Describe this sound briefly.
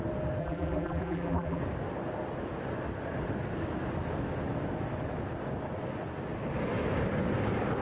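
Jet engine noise from a departing Boeing 737, a steady rushing sound with a faint steady whine.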